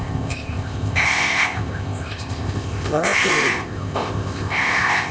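Fairground midway noise: a steady low hum of machinery, broken by three short, loud pitched blasts about two seconds apart, with voices mixed in.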